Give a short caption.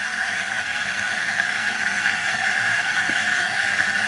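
A few faint clicks as a pan of pizza toasts is handled.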